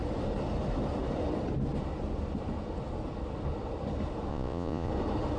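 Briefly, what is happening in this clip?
Running sound inside a BLS passenger train carriage: a steady rumble and rattle of wheels on rail. A handful of sharp, irregularly spaced knocks come through as the wheels pass over rail joints.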